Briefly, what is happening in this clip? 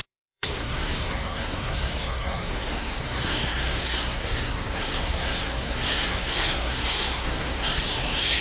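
Steady outdoor insect chorus: a high, shrill pulsing note over a continuous high drone.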